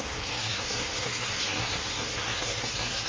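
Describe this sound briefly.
Steady rain recording: an even hiss of falling rain with scattered individual drop ticks and a steady low rumble underneath.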